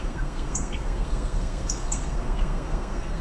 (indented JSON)
{
  "title": "Off Main Street, Helperthorpe, Malton, UK - churchyard soundscape ...",
  "date": "2019-12-29 07:50:00",
  "description": "church yard soundscape ... SASS ... bird calls from ... blackbird ... crow ... robin ... wren ... pheasant ... great tit ... tree sparrow ... long-tailed tit ... coal tit ... collared dove ... chaffinch ... wood pigeon ... treecreeper ... background noise ... dry leaves blown around ...",
  "latitude": "54.12",
  "longitude": "-0.54",
  "altitude": "84",
  "timezone": "Europe/London"
}